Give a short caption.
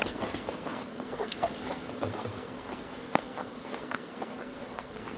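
A person biting into and chewing a crisp apple.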